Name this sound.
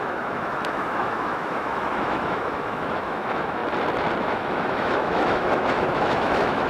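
wind noise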